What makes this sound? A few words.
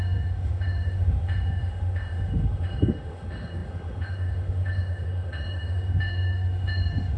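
train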